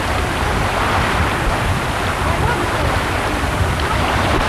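Steady rushing noise of wind and lake water.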